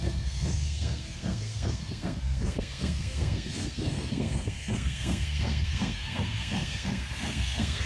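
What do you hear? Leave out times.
Steam locomotive 3526, a C35-class 4-6-0, working past at speed with regular exhaust beats and loud hissing steam, growing louder as it draws level.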